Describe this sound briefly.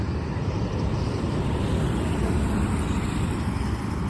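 Car and road noise.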